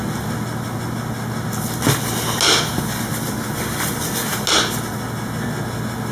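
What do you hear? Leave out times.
Sharp clacks from a wooden wire soap cutter as its arm is pulled down through a cold process soap log onto the board.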